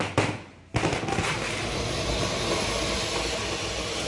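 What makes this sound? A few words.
firecrackers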